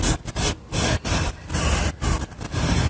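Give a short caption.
Pencil sketching on drawing paper.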